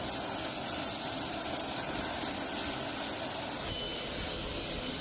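Military transport aircraft's engines running steadily: a constant loud rush with a thin high whine above it.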